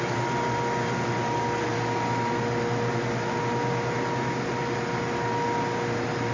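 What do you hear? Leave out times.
Blown-film plastic extrusion machinery running steadily: a constant loud mechanical hum with a steady whine over a rushing of air.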